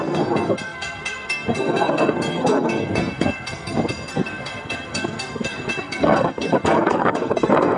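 Approaching diesel train with a bell ringing in rapid strokes over its rumble. The bell stops near the end, and the train noise then grows louder.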